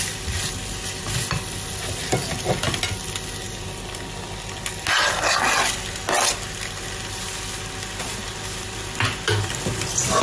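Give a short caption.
Food frying in a pan: a steady sizzle with a faint hum underneath, broken by scattered knocks and clanks of a utensil against the pan and dishes.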